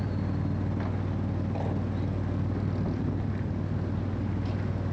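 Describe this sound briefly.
Straight-piped 3.8-litre V6 of a Camaro, with no muffler and no catalytic converter, idling with a steady low drone.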